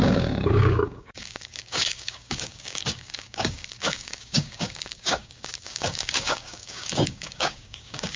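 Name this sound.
animal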